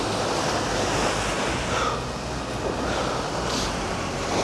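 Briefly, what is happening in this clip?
Waves surging and breaking against the rocks of a stone jetty, a steady wash of surf, with wind noise on the microphone.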